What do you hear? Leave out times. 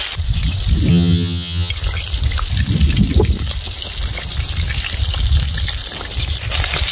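Sausages sizzling as they fry in a black pan over a wood fire, with a few sharp clicks as they are turned with a spatula. A low rumble comes and goes underneath.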